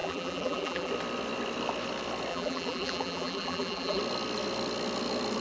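Steady mechanical hum of the pond's pumps running, with a few faint ticks.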